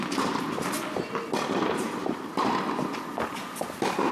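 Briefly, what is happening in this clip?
Tennis balls being hit with rackets and bouncing on the court: a string of sharp, irregular pops and knocks.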